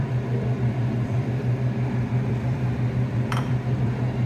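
A steady low electric hum from a kitchen appliance's motor or fan, with one sharp click about three and a half seconds in.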